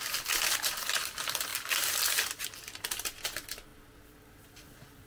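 Crinkly handling of a chocolate selection box's packaging, a rapid run of small crackles and clicks that dies down about four seconds in.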